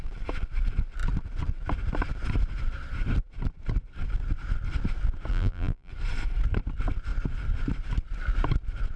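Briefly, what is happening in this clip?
BMX bike ridden hard down a dirt track, heard from a camera on the bike: wind buffeting the microphone, tyres on packed dirt and the bike rattling with frequent sharp knocks over the bumps.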